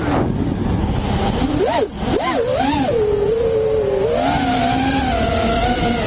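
Freestyle drone's electric motors and propellers whining, recorded by the onboard camera. The pitch falls low, swoops up and down quickly a few times about one and a half seconds in, then climbs again near the end as the throttle changes, over a steady rush of air noise.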